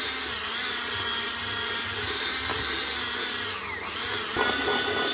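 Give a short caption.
Electric hand mixer with twin beaters running steadily, whipping instant cake-cream powder with cold milk into whipped cream.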